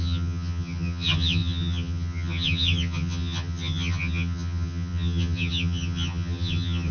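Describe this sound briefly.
A small flock of young chickens, about eight weeks old (Barred Rock, Ameraucana and ISA Brown pullets), peeping and cheeping continuously in many short, high, falling chirps over a steady low rumble.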